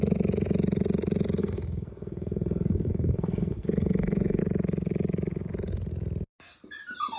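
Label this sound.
cheetah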